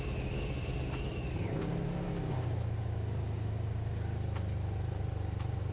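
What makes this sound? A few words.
UTV engine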